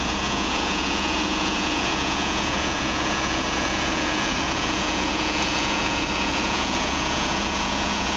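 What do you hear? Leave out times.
Diesel engine of a backhoe loader running steadily and loudly, with an even drone that does not change, as the machine levers itself up with its bucket and backhoe arm.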